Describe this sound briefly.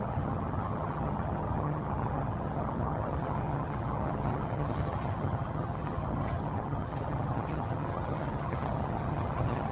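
Steady high-pitched drone of forest insects, unbroken throughout, over a low, even rushing noise.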